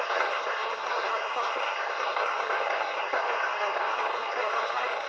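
Steady static hissing from a Galaxy DX 949 radio's speaker, unbroken by any voice.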